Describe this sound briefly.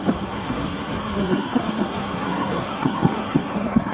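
Steady road and tyre noise inside the cabin of a Tesla electric car cruising at about 20–25 mph, with no engine sound.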